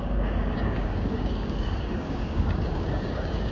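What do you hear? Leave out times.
Wind buffeting the microphone of a handheld phone, a steady low rumble.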